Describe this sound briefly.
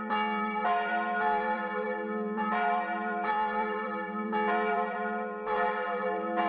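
Two bronze church bells ringing in full peal, heard up in the tower.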